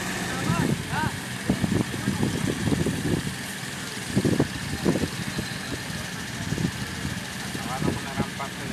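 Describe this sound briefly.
Indistinct voices talking over the steady running of a water tanker truck's engine.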